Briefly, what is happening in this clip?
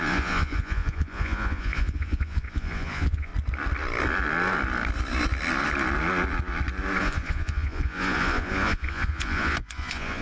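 Motocross bike engine heard on board at race pace, revving up and dropping again and again as the rider works through the gears, with a steady wind rumble on the microphone.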